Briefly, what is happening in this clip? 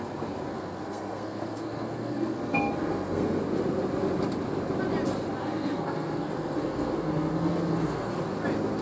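Inside a NovaBus LFS hybrid bus under way: the Allison EP 40 hybrid electric drive whines, rising and falling in pitch as the bus speeds up and slows, over the Cummins ISL9 diesel and road noise.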